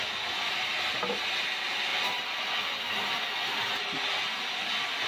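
Large sawmill band saw cutting lengthwise through a log of pucung hardwood: a loud, steady hiss of the blade in the wood over the running machine.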